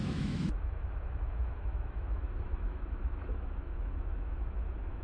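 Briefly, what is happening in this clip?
Loud, steady rumbling noise of wind buffeting the microphone outdoors.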